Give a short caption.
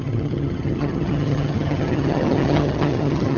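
Diesel multiple-unit passenger train passing close by, its engines and wheels clattering on the rails.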